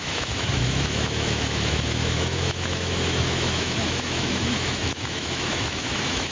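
Heavy rain pouring onto the lake surface, a steady loud hiss. From about half a second in, a low droning engine hum sits underneath for a few seconds, then fades.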